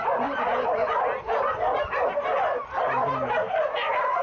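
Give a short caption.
A pack of hunting dogs yelping and baying in chorus, many voices overlapping without a break.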